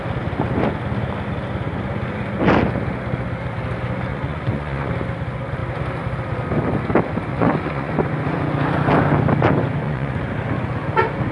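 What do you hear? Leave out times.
Motorcycle engine running steadily at low speed with wind on the microphone. Several sharp knocks come through as the bike jolts over a rough, potholed gravel road.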